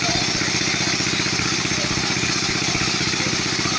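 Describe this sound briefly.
Small engine of a water pump running steadily at an even, fast beat, pumping water out of the pond.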